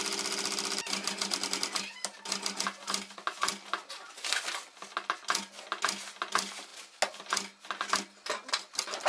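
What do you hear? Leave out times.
Industrial sewing machine stitching through canvas and a leather tab.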